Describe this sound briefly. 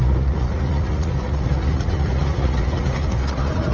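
Automatic car wash running over the car, heard from inside the cabin.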